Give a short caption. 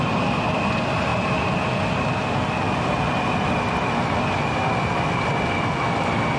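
Steady running drone of a camera motorcycle riding behind a racing cyclist: engine and wind rush with a thin high whine held throughout.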